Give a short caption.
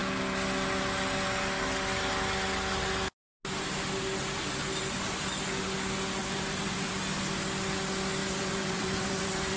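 CNC router-bit jigsaw at work: the high-speed spindle runs with a steady hum while its router bit cuts a curved contour through a thick wooden board, with a continuous hiss of cutting.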